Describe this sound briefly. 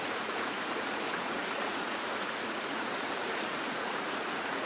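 Lake overflow stream cascading down rock slabs: a steady rushing of water.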